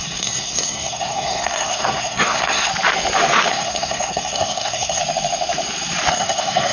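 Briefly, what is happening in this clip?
Night insects calling steadily.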